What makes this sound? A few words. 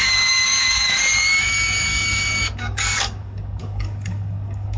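camera motor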